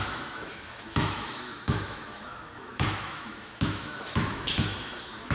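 A basketball being dribbled on the floor: about eight bounces at an uneven pace, each with a short echo.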